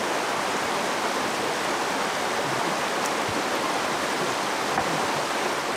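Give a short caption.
Steady rushing of a nearby stream.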